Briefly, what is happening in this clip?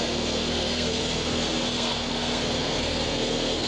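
Single-cylinder four-stroke ATV engine running steadily under way on a rough dirt trail, its note holding fairly even, with rushing wind and trail noise over it.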